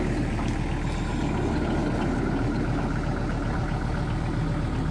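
Kubota GL46 tractor's diesel engine running steadily at an even pace.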